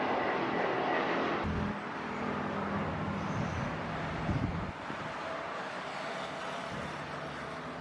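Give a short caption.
Jet airliners' engines at takeoff thrust: a steady roar.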